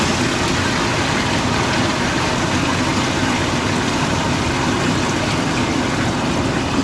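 Mitsubishi wire EDM starting its cut cycle and filling its work tank with filtered water: a steady rushing of pumped water with the machine's pump running beneath it.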